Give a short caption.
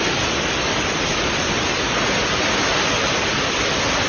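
A large waterfall in heavy flow: a loud, steady rush of falling and churning water that never lets up.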